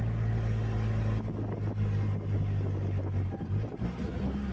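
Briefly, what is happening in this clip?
Mercedes-Benz truck's diesel engine running steadily under load, heard from inside the cab.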